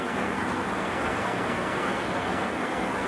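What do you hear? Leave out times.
Steady low hum of ship machinery from a destroyer and its harbour tug moving slowly past.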